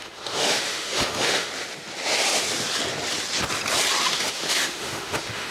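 A rake dragged through a thick layer of dry fallen leaves, rustling and crunching in repeated strokes about once a second.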